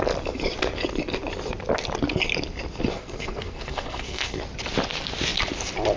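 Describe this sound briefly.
Close-up biting and chewing of a Philly cheesesteak on a toasted roll: soft wet mouth clicks and small crunches.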